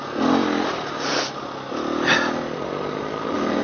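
Husqvarna FE350 dirt bike's single-cylinder four-stroke engine running as the bike rides along, with three short bursts of rushing noise over it.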